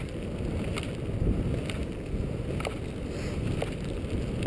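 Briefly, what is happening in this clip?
Mountain bike rolling fast over a gravel trail: steady tyre noise with clicks and rattles from the bike jolting, and wind on the microphone.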